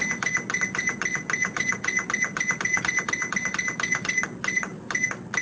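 Gourmia GTA2500 air fryer's control panel beeping rapidly, about six short high beeps a second, as the time button is pressed over and over to step the cooking timer up to 30 minutes. The beeps thin out into a few scattered ones near the end.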